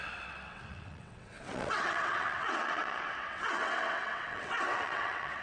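About five sharp snaps and thuds from a karate kata's strikes and steps, roughly a second apart and starting about a second in, each ringing out in the echo of a large gym hall.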